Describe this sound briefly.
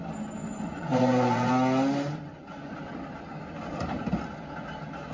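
CNG Peterbilt 520 garbage truck with a McNeilus ZR automated side loader running and working.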